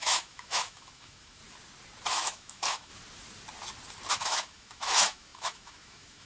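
Large 3D-printed plastic twisty puzzle being turned by hand: a string of short scrapes as its pieces slide against each other, with two longer turns about two and four and a half seconds in.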